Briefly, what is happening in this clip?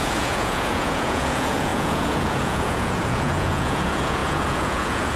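Road traffic on a busy city street: cars and a pickup truck driving past close by, engines and tyres on asphalt in a steady wash of noise.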